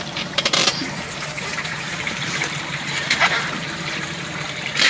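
Water sloshing against the side of a small boat, with a few short knocks, about three seconds in and again near the end, as a dentex is handled in a landing net on the seat.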